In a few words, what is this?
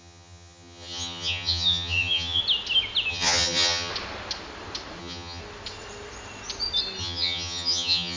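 air rifle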